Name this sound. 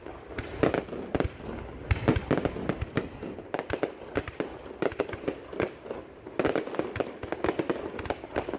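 fireworks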